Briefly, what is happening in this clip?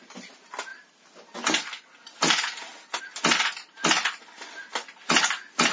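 Stihl MS 170 chainsaw being handled and turned over on a workbench.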